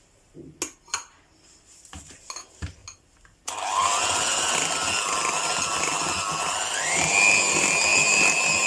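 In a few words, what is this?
hand mixer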